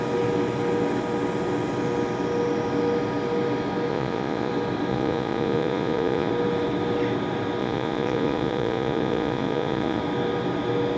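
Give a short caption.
British Rail Class 92 electric locomotive standing still with its cooling fans and electrical equipment running: a steady, fan-like hum with a strong steady tone.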